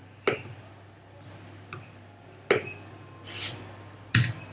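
Computer mouse or trackpad clicks: three sharp single clicks and a fainter one, spaced a second or two apart, with a brief soft hiss about three and a half seconds in.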